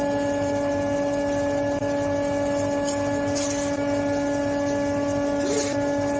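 Table saw running free between cuts, its motor and blade giving a steady hum with no wood in the blade. A few light clicks come in the middle as timber is handled on the table.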